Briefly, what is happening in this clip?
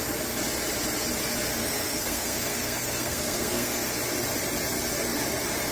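Wood-Mizer LX250 electric band sawmill running steadily, its band blade sawing through a large horse chestnut log.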